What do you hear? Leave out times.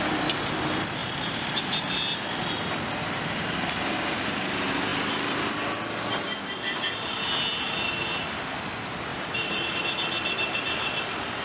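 Steady roar of road traffic mixed with jet airliner engines, with short high tones now and then.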